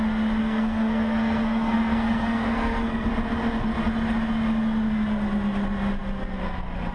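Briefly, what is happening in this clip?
Racing saloon car's engine heard from inside the cockpit, running hard with a loud, steady drone.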